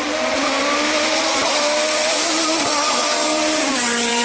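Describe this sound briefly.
Sports-prototype race car engines at high revs, accelerating hard through the gears.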